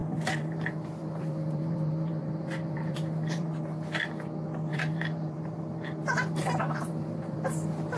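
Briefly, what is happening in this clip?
Spatula clicking and scraping against a ceramic bowl as blueberries are folded into a cream filling, over a steady low hum.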